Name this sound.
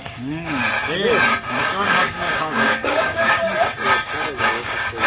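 scraper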